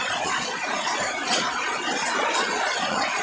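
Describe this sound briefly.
Steady rain falling on garden foliage and wet ground, an even hiss with scattered faint drip ticks.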